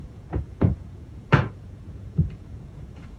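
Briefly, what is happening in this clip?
A cat rummaging in a pile of clothes against a plastic drawer unit: scattered faint taps and rustles, about eight in all.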